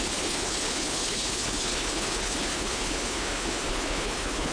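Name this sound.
wind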